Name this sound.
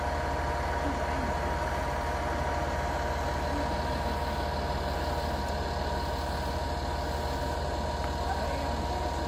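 truck engine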